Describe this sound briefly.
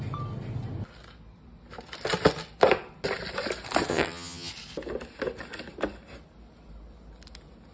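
Handling of a cup-noodle package: crinkles of plastic and paper and sharp taps and clicks, after a low steady hum.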